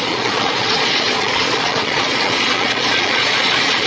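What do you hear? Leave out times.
Minced pork and red curry paste sizzling in a hot nonstick pan as they are stirred with a silicone spatula.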